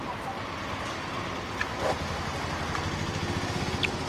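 Steady low engine rumble with a faint, rapid, even pulsing that grows a little stronger in the second half, and a few faint clicks.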